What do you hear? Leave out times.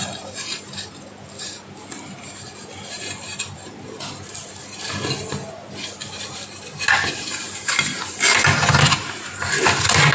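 Small plastic parts of a National Dream steam iron's cable lock and rear housing being handled and pressed into place.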